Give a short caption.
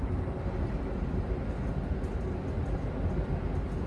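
Konstal 805Na tram running along the track, heard from inside the passenger car: a steady low rumble with a few held humming tones.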